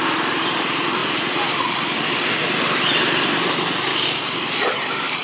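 Steady outdoor background noise, with a few faint short squeaks from a baby macaque and a couple of light clicks near the end.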